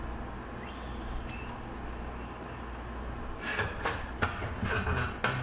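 Steady low room hum, with a short cluster of close clicks and scraping handling noises about three and a half to five and a half seconds in as a tool is picked up at the bench.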